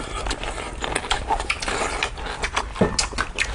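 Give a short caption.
Close-up eating sounds of people eating roast pork leg and raw vegetables with their hands: chewing and lip smacking, with many sharp, wet clicks scattered throughout.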